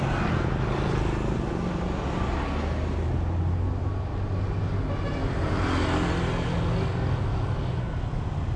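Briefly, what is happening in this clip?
Street traffic: a steady motor-vehicle engine hum.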